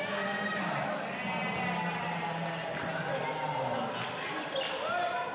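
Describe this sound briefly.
Basketball dribbled and bouncing on a painted concrete court, with voices talking and calling out almost throughout.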